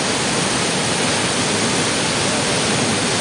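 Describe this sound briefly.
Large waterfall in heavy flow plunging into a pool below: a steady, loud rush of falling water.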